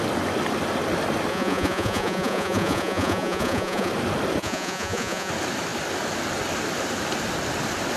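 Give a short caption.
Steady rushing of stream water.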